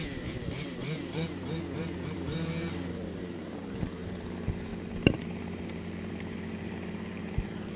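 Fifth-scale HPI Baja RC buggy's 26cc two-stroke engine revving in quick bursts as it pulls away, its pitch rising and falling, then dropping to a lower, steadier drone over a constant low hum. A few sharp knocks come through, the loudest about halfway through.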